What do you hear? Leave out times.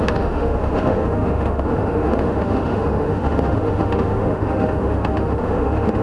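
Steady in-cab driving noise of a Dodge Dakota pickup: a constant low engine and road rumble.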